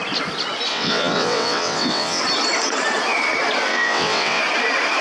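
Outdoor ambience: a steady faint hiss with scattered short, high bird chirps.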